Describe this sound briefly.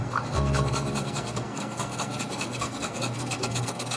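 A peeled carrot grated by hand on a small metal grater with a plastic frame.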